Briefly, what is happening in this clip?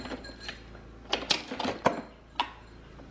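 Plastic cups and a syrup bottle being picked up and set down on a stone kitchen countertop: a string of knocks and clatters.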